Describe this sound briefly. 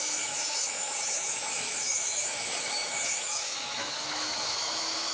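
Portable benchtop table saw running, ripping a length of old pressure-treated board.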